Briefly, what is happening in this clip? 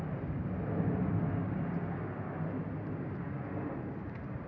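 Rolling thunder from a strong electrical storm.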